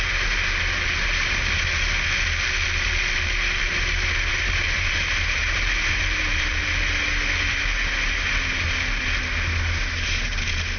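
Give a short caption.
Snowmobile engine running steadily as it travels along a groomed trail, with a continuous low rumble.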